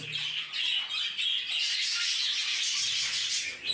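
A flock of budgerigars chattering, a dense continuous stream of rapid high chirps and warbles.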